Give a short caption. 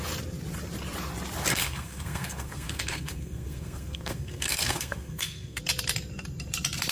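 Rustling and crinkling of backpack fabric and gear being pulled out of the pack, over a low steady hum.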